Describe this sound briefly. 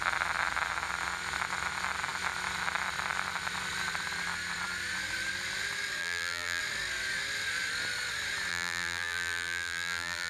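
Multirotor drone's electric motors and propellers heard from its onboard camera.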